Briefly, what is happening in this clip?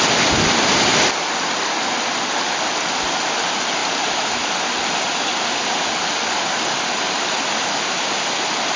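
Steady rush of a waterfall over rock.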